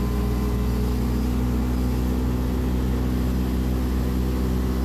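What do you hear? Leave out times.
Vehicle engine pulling away.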